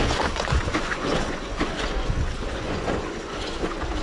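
Electric mountain bike riding down a rough dirt trail, frame and chain rattling in irregular quick knocks over the ground, with wind noise on the microphone.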